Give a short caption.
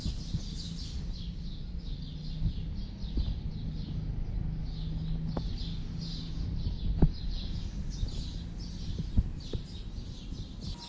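Birds chirping rapidly and continuously.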